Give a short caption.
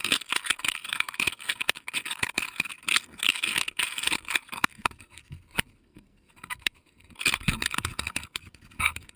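Handling noise from a small action camera being jostled and tumbled about: irregular knocks, scrapes and rubbing against its housing, going on throughout.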